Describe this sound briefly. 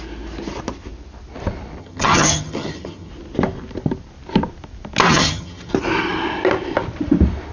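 Brad nailer driving small brads into wooden packer pieces.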